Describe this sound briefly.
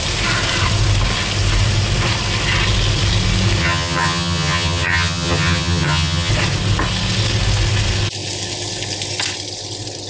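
Spice paste sizzling in oil in a nonstick wok as a plastic spatula stirs and scrapes through it, with frequent sharp taps of the spatula against the pan. The sizzle.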